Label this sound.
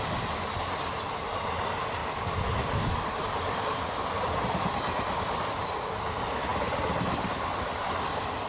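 diesel train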